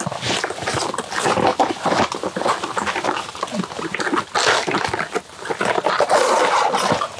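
Knives cutting into fresh banana pseudostems and the layers being torn off by hand: dense, irregular crunching and tearing of wet, fibrous plant stems.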